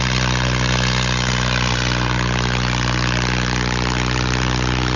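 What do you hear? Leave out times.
Al-Ghazi farm tractor's diesel engine running steadily at high revs under heavy load as it drags a disc harrow through the soil.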